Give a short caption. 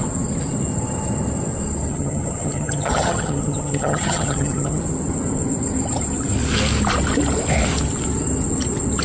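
A hooked fish splashing at the water's surface as it is hauled in on a hand line.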